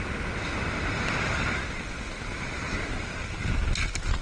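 Wind buffeting the microphone over surf washing below the pier. Near the end, a few sharp clatters and one heavy thump on the wooden deck as the gaffed king mackerel is hauled onto the pier.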